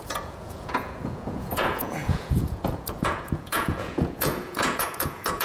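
Metal clinks and knocks from a steel tow bar base plate and a subframe bolt being handled and worked up into position. The knocks are irregular and come faster over the last couple of seconds.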